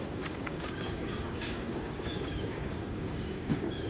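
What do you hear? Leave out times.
Insects, crickets or the like, trilling steadily on one high pitch in the woods.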